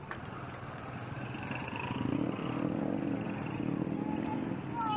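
Street traffic engine noise: a motor vehicle, such as a motorcycle, runs close by as a low rumble that grows louder about two seconds in and stays up.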